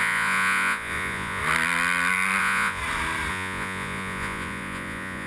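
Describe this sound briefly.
Kawasaki KX250F four-stroke single-cylinder motocross engine, recorded on the rider's helmet, revving up and down over and over as the throttle is opened and shut and the gears are changed around the track.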